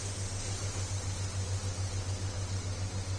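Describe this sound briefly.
Buttermilk and gram-flour batter poured into hot spiced oil in a kadai.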